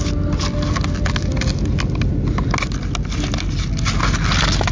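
Paper packaging crinkling and rustling as it is pulled out of a replacement phone battery's box by hand, with scattered sharp handling clicks, one louder near the middle.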